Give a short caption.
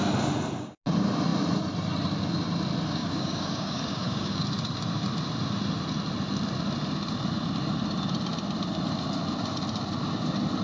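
Yanmar YH850 rice combine harvester running steadily while harvesting: diesel engine and threshing machinery with a steady high whine over the engine noise.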